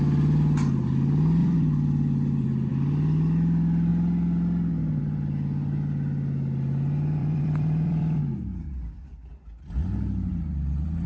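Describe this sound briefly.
An off-road Jeep's engine revving up and down under load as it crawls a rock ledge, its pitch rising and falling with each push of the throttle.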